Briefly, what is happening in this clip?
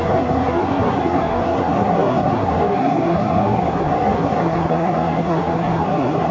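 Steady cabin drone of a Saab 340B's twin turboprop engines and propellers heard from inside the passenger cabin: a constant low propeller hum under an even rush of airflow and engine noise.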